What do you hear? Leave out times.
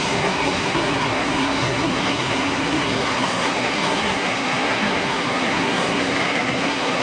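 Container freight train approaching and running through the station at speed.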